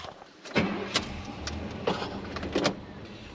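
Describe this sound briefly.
Chevrolet 305 V8 of a 1987 truck running.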